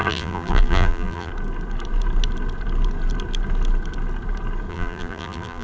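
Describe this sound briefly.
Muffled ride noise from a bicycle-mounted action camera sealed in its waterproof case: a low rumble from the wheels on wet tarmac, with frequent irregular sharp knocks as the mount jolts over bumps.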